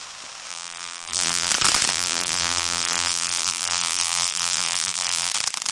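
Consumer firework fountain (Phantom H-239 Star Spangled Spectacular Fountain) spraying with a steady hiss. About a second in it suddenly turns loud, breaking into dense crackling as its crackling stars fire, and the crackling goes on to the end.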